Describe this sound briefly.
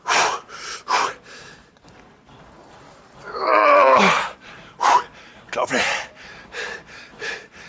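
A man's forceful, rapid breaths of exertion during heavy hack squat reps.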